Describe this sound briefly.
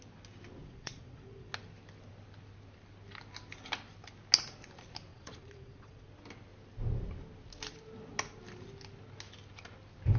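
Needle-nose pliers and a screwdriver clicking and scraping against the metal cap of a Samsung 18650 lithium-ion cell as it is pried apart. Irregular small metallic clicks throughout, with a few duller knocks.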